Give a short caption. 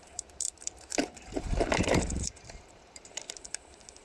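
Great tits landing, hopping and pecking on a plastic feeder tray and clear plastic cups close to the microphone: irregular clusters of clicks, claw scrabbling and wing flutters.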